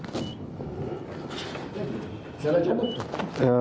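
Council chamber room noise of shuffling, rustling and scattered light knocks, with two short high beeps. A man's voice starts speaking near the end.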